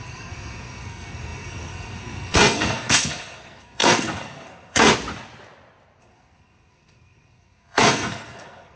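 Five shots from a Ruger SFAR semi-automatic rifle, each trailing off in a short echo. The first two come about half a second apart, the next two about a second apart each, and the last follows about three seconds later.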